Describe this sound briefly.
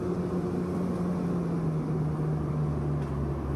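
Komatsu D68ESS crawler dozer's diesel engine running hard as the blade pushes earth and brush.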